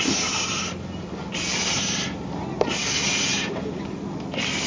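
A man breathing hard under the strain of carrying a full-size refrigerator on his back: four forceful, hissing exhales about a second and a half apart. Two short knocks of his steps on the wooden stairs come in between.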